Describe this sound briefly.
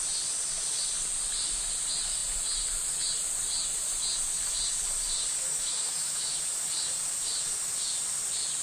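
Forest ambience dominated by a steady, high-pitched insect chorus.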